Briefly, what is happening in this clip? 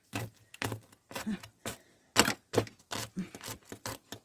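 Cutlery and dishes clinking at a meal table.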